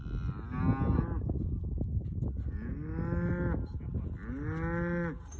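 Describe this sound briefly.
Cattle mooing.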